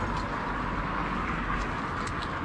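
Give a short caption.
A road vehicle passing on the street.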